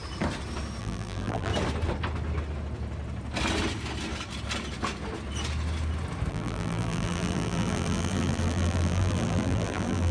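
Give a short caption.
Natural-gas automated side-loader garbage truck's engine revving, rising and falling, to drive the hydraulic lift arm as it raises a recycling cart.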